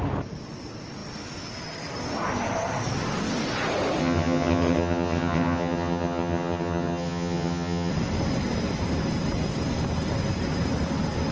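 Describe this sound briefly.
Jet engine noise on an aircraft carrier flight deck: a steady rush with a high whine.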